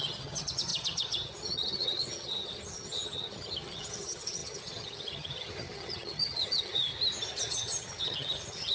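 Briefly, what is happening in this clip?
Small songbirds singing and chirping, with many overlapping high-pitched calls and quick trills over a faint steady low hum.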